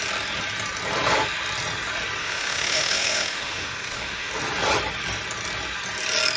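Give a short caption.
Electric hand mixer running, its two beaters whipping cream cheese, peanut butter and brown sugar in a glass bowl.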